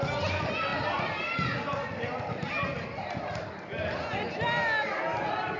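Spectators and players talking and calling out over one another in an echoing gym, with the thuds of a basketball being dribbled on the floor.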